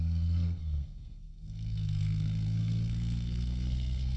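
Engine of a white Mercedes-Benz van running steadily as it drives along a road. The sound dips briefly about a second in, then comes back steady.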